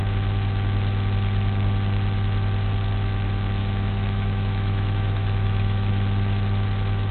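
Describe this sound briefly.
Steady low electrical mains hum with a constant hiss, unchanging throughout.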